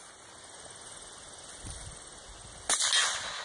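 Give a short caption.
Rifle fire from an AR-15-style rifle fitted with a suppressor.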